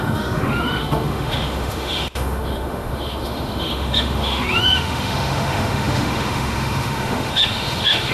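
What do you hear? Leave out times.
Barred antshrike singing: two songs, each a fast run of rapidly repeated notes.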